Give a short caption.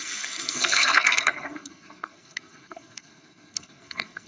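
Underwater sound of scuba breathing.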